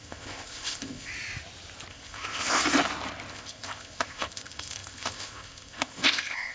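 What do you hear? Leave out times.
Rustling of wet weeds and handling clicks as a catfish is pulled in.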